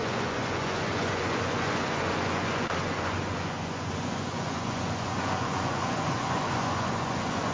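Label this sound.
engine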